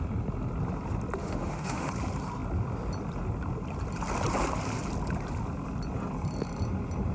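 A hooked bluefish splashing at the surface beside the boat, a short burst about four and a half seconds in, over a steady low rumble of wind and water.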